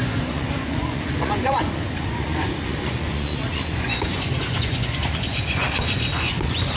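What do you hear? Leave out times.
Boxing gloves striking focus pads in scattered single smacks, over a steady low background rumble.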